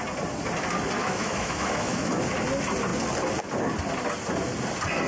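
Steady hiss of a water hose spraying hot ash dumped from a steam locomotive's firebox, with steam hissing and crackling off the quenched ash.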